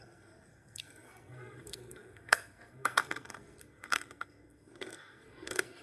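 Close-up biting and chewing of a dry slate pencil (balpam): a series of sharp, dry crunches and snaps, spaced about half a second to a second apart, as the hard stick is bitten off and crushed between the teeth.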